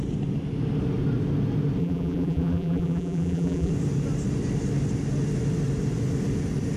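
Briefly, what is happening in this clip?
Steady in-flight cabin noise of an MD-88 jetliner heard from inside the cabin: a constant low drone from its tail-mounted Pratt & Whitney JT8D turbofans and the rushing air, with a steady low hum.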